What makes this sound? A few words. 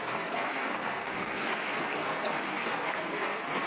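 audience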